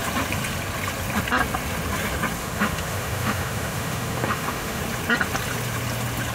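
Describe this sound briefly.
Domestic ducks giving a few short quacks.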